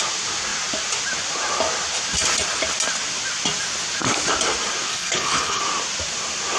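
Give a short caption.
Climbing an aluminium extension ladder: irregular knocks and clanks of feet and hands on the rungs and rails.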